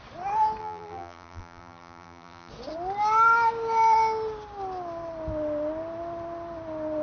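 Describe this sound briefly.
Domestic cat caterwauling in a territorial standoff with a rival cat.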